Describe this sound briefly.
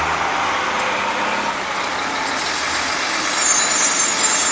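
Rear-loading garbage truck running.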